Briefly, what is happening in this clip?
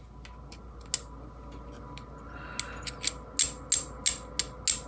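Small parts of a magnetic fidget toy being handled and fitted together: one click.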